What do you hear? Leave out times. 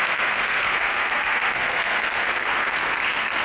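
Theatre audience applauding.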